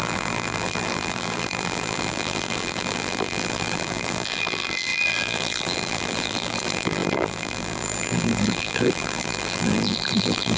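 Adhesive tape pulled off a roll in a brief ripping sound about four and a half seconds in, followed by a single sharp click a couple of seconds later, over a steady background hiss.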